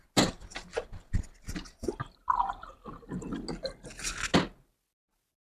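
Water drawn from a bottled-water dispenser into a glass and drunk: the glass clicking and knocking against the tap, water running, then swallowing. The sound cuts off abruptly about a second before the end.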